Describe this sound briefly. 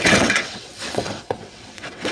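Cardboard game box and its printed contents being handled and opened.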